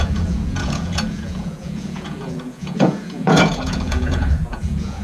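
Sharp metallic clanks and clinks from a loaded grip implement, a vertical pin with weight plates, as it is gripped and worked; four knocks in all, the loudest about three and a half seconds in, over a steady low hum.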